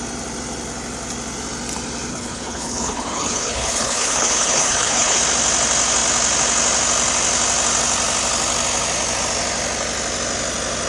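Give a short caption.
Forestry forwarder's diesel engine idling steadily.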